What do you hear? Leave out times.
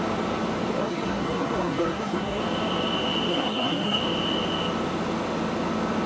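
Steady mechanical drone of heavy machinery running.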